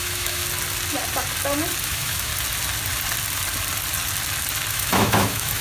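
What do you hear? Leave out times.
Glass noodles with shrimp and vegetables sizzling as they are stir-fried in a metal wok, a spatula scraping through them and now and then knocking sharply against the pan.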